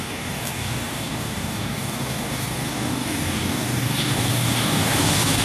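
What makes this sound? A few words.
traffic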